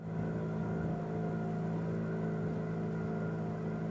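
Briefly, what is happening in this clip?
Small wooden river boat's engine running steadily under way, with a steady low hum.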